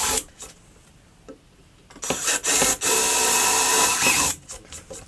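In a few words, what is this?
cordless drill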